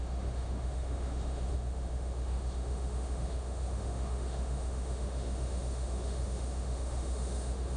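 Diesel-powered commuter train standing at the platform with its engine idling: a steady low rumble, with faint high ticks roughly once a second.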